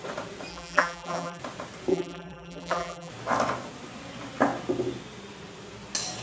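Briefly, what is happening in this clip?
Hand screwdriver driving a screw that fixes an aluminium angle bracket into a wooden base, making irregular creaks, scrapes and clicks as it turns.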